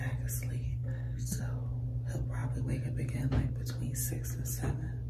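A woman whispering to the camera in short, breathy phrases, over a steady low hum.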